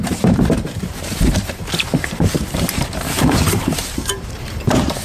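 Cardboard boxes and packaging being rummaged through and handled: irregular knocks, taps and rustling, with a few sharper knocks spaced about a second apart.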